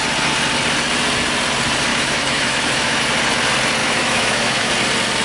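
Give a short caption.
Homemade bandsaw sawmill running steadily on its 22-horsepower V-twin engine, the band blade sawing lengthwise through a hemlock cant.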